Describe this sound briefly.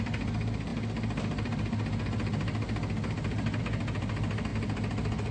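A tractor's diesel engine running close by, steady and loud, with an even, rapid beat from its firing.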